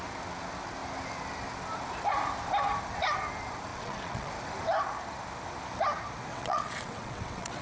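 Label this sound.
dog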